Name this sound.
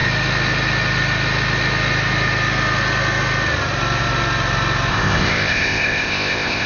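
mower engine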